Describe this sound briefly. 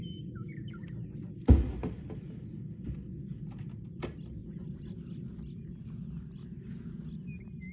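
Outdoor farmyard ambience: birds chirping in short, scattered calls over a steady low rumble.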